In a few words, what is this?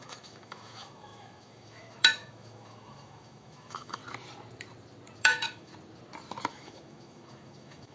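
spoon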